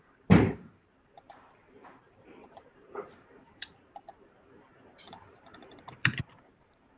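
Computer mouse and keyboard clicks at a desk, scattered through the stretch, with a quick run of clicks shortly before six seconds in. A heavier thump about half a second in and another near six seconds in.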